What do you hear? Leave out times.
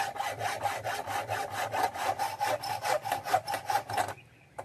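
Hand hacksaw cutting through a steel reinforcing bar.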